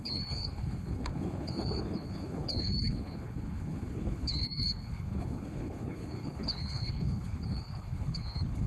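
Wind buffeting the microphone, with short, high-pitched chirping calls repeated about once a second, each ending in a quick downward hook.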